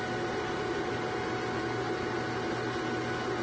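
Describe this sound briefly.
Leaf blower running at full speed, forcing air through a clothes-dryer vent duct to blow lint out.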